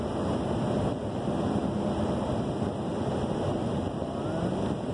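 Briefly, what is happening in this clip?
Steady drone of road and engine noise inside a semi-truck cab cruising at highway speed.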